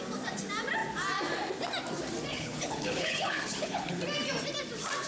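Many children's voices chattering and calling out at once, with the reverberation of a large hall.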